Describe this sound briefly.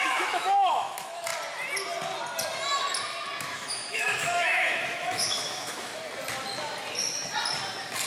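A youth basketball game in a large, echoing gym: a basketball bouncing on the hardwood court under a constant babble of voices from spectators and players.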